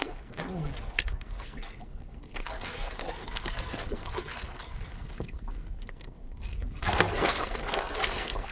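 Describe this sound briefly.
Water splashing and sloshing at the side of a kayak as a hooked red drum thrashes at the surface, in several bouts with a few sharp knocks between them.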